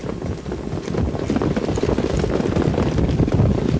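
Hoofbeats of a field of trotting Standardbred harness horses approaching the start, many overlapping strikes growing louder.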